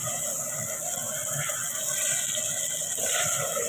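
Bottle gourd and onion-tomato masala sizzling in an aluminium pot as a spatula stirs it, a steady hiss with light scraping of the spatula against the pot.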